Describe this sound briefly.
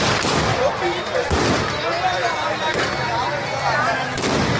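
Firecrackers packed inside a burning Ravana effigy going off: sharp bangs at uneven intervals.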